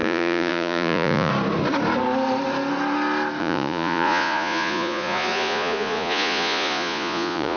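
Open-wheel single-seater race car's engine, its note dropping as it slows through a tight hairpin, then climbing steadily as it accelerates away, with a gear change about six seconds in.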